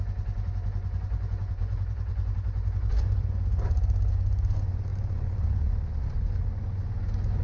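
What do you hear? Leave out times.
Polaris Sportsman 570 ATV's single-cylinder engine running, its loudness rising and falling with the throttle as the ATV pushes a steel plow blade through snow. A few sharp knocks come through.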